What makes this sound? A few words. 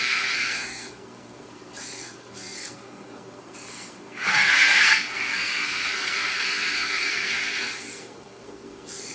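robot motors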